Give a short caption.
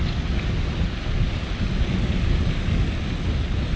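Wind buffeting the microphone: an uneven low rumble with a faint hiss above it.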